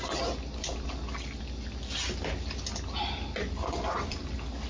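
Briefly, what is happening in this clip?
Wooden spoon tossing pasta in a thick sauce in a stainless steel pot: soft, wet squelches with scattered light knocks of the spoon against the pot.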